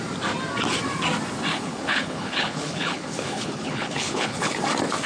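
Dog panting in a steady rhythm of about two to three breaths a second.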